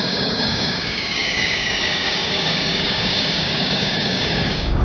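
F-16 fighter jets' turbofan engines running at taxi power: a steady high whine over a broad jet rush. Near the end the whine drops away, leaving a deeper rumble.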